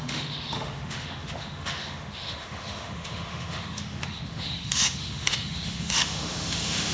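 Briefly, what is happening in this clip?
Wooden pestle pounding and grinding a yellow herb paste in a stone mortar.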